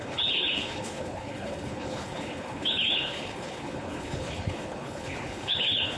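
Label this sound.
bird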